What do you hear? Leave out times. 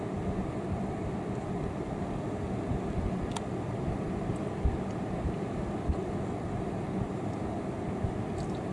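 Steady low rumble of outdoor background noise, starting after a brief dropout, with a few faint clicks.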